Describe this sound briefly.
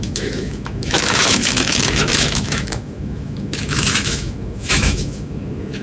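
Clear plastic packaging crinkling and rustling in irregular bursts as gloved hands unwrap and handle makeup brushes.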